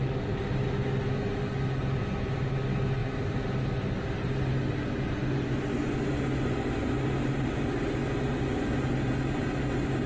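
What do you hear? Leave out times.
A cotton picker running steadily while harvesting, a continuous engine and machinery drone with a low pulsing hum.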